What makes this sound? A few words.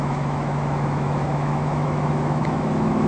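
vehicle engine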